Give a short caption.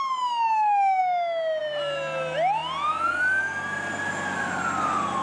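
2004 KME Excel fire engine's diesel engine running and growing louder as the rig pulls out.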